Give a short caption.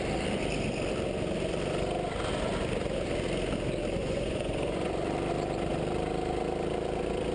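Gas-powered go-kart engine running hard through a lap, its pitch climbing steadily along each straight and falling back as it slows for the corners, several times over.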